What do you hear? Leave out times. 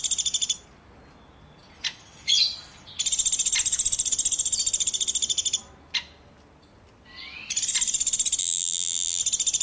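Woodpecker calling.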